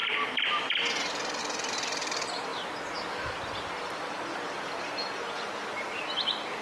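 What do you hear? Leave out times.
Several songbirds singing and chirping.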